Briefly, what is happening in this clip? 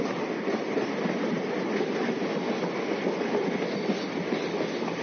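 Amaravati Express passenger train running through a rock tunnel, heard from the carriage: a loud, steady running noise of wheels and carriages on the track, closed in by the tunnel walls.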